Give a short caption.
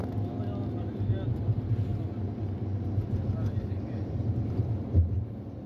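Steady low road and engine rumble of a car driving at speed, heard from inside the cabin, with a few short louder knocks.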